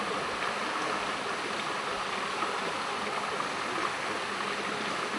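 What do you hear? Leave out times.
Steady rush of water circulating in an indoor saltwater fishing tank, an even hiss with no change in level.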